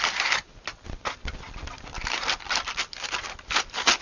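Aluminium foil crinkling and tearing as a knife slits open a foil cooking packet, in short, uneven crackles.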